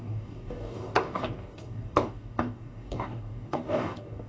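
A metal spoon scraping and knocking inside an open tin can of condensed milk to empty it into a pot, with about six sharp clinks.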